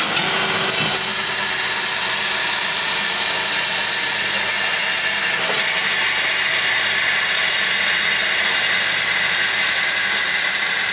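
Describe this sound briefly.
Spartan PA 13/2 automatic horizontal bandsaw running under power: a steady machine hum with a faint higher whine above it.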